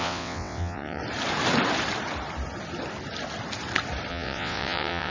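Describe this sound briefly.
Wind buffeting the microphone over small waves washing on a sandy shore, the noise swelling louder several times.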